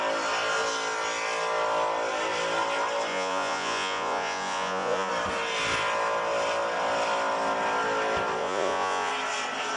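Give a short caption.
Car engines held at high revs during burnouts, the pitch wavering up and down as the throttle is worked, over the hiss of spinning tyres.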